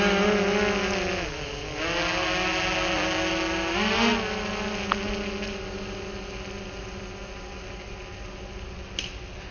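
DJI Phantom 3 quadcopter's propellers humming. The pitch dips about one and a half seconds in, rises again about four seconds in, then holds steady as the hum slowly fades while the drone climbs away.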